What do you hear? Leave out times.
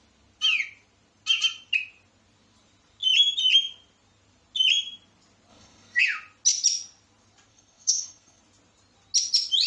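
Oriental magpie-robin calling in short bursts with pauses between.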